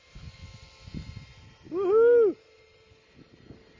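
A single short animal call about two seconds in, rising and then falling in pitch, over low rustling and wind on the microphone.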